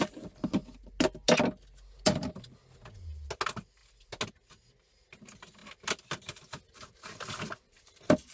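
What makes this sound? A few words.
hammer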